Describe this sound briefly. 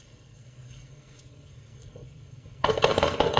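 A spatula scraping and stirring okra masala in a metal kadhai.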